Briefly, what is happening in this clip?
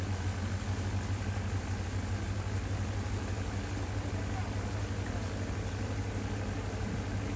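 Fishing boat's diesel engine idling, a steady, even low drone.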